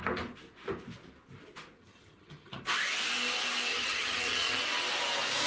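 Wooden knocks and rubbing as a long wooden strip is handled on a steel saw table. About halfway through, a handheld belt sander starts suddenly and runs steadily on plywood, a loud even noise with a faint whine.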